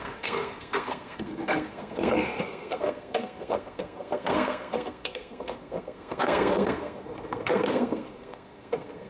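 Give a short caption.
Thin clear plastic RC car body being handled and flexed, crackling and clicking.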